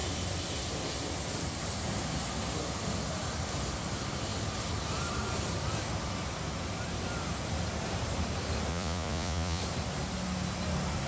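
High-pressure washer spraying water onto a car: a steady, even hiss of spray with a low hum underneath.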